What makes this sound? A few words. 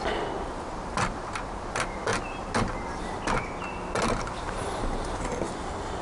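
light stand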